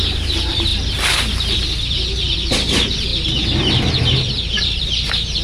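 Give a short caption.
Chickens clucking against a steady high-pitched chirring, with a few sharp clicks.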